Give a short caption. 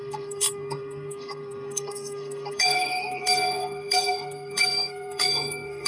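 Swiss quarter-repeater pocket watch movement ticking steadily and rapidly.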